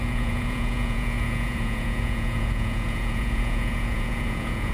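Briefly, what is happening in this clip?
Ultralight aircraft's engine and propeller running steadily, heard from the open cockpit with air rushing past.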